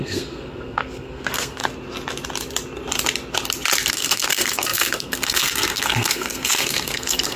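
Star Wars Destiny booster pack wrapper crinkling and tearing as it is handled and opened by hand: a few light clicks first, then dense crackling from about two and a half seconds in.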